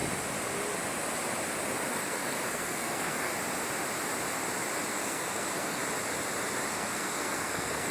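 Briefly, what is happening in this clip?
Whitewater rapids of the Niagara River rushing steadily: an even, unbroken wash of water noise.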